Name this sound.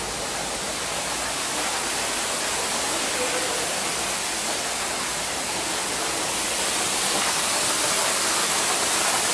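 waterfall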